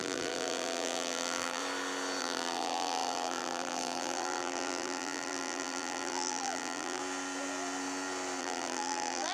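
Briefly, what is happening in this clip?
Upright vacuum cleaner running steadily, its motor giving a constant hum with a steady whine.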